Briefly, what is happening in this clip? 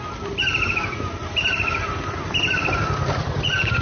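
Forest birds calling.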